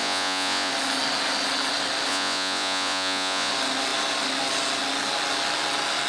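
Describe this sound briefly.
Cordless 18V angle grinder with a sanding disc running against the wooden rim of an old wagon wheel, a steady motor whine with a grinding rasp.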